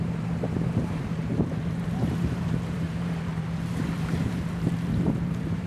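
Steady drone of a motorboat engine across the water, with wind buffeting the microphone and small waves washing on the rocks.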